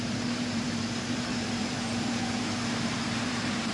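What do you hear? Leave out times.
HO scale model train running on the layout: a steady electric motor hum with a constant whir.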